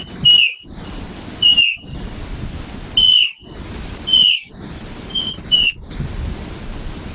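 Short, high chirping whistles: about nine brief notes in irregular pairs and singles, some falling slightly in pitch. They come through a video-call microphone whose sound cuts out between several of the notes.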